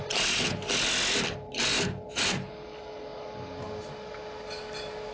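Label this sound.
impact driver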